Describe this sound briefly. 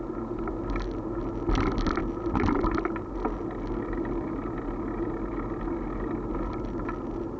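Ride noise of a two-wheeler rolling along a paved cycle path, picked up by a camera mounted on it: a steady hum and road rumble.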